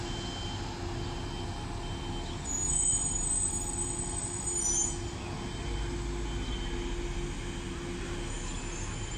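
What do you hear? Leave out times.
Bus station ambience: bus engines idling with a steady hum.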